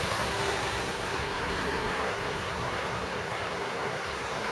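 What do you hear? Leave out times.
Steady rushing outdoor noise of city traffic.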